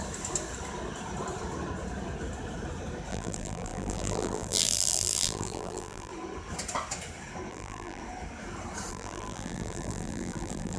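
Iyotetsu Moha 50 streetcar running on street track, heard from the driver's cab: a steady low rumble of the car and its wheels, with a short hiss of air about four and a half seconds in and a fainter one a few seconds later.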